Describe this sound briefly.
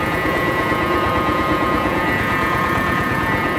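Single-cylinder diesel engine running steadily, belt-driving an FFC-series flour mill, with a rapid even knock from its firing strokes.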